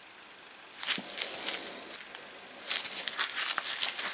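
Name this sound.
gloves on pincers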